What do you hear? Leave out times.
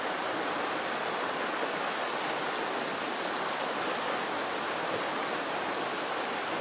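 River rapids rushing steadily as whitewater pours down a chute over flat sandstone slabs.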